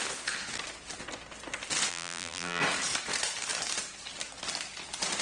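Paper packing material being pulled out of a box, rustled and crumpled, in irregular crackling handfuls with a couple of louder surges about one and a half and two and a half seconds in.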